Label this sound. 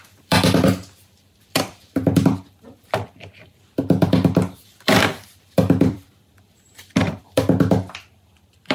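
pop-it toy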